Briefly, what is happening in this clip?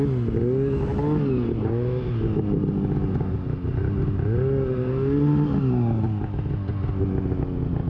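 Two-stroke mountain snowmobile engine running hard through deep powder. The revs climb and drop again and again as the throttle is worked on and off.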